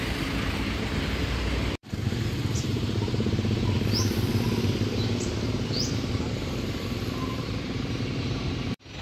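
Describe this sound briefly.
Outdoor street ambience: a steady wash of traffic and crowd noise.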